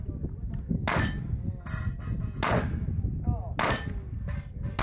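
Four revolver shots fired one at a time, each about a second or a second and a half apart, each a sharp crack that rings out briefly.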